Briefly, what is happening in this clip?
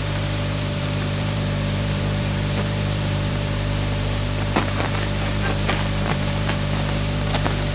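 Steady electrical hum and hiss from an old 1969 film soundtrack during a silent stretch, with a few faint clicks.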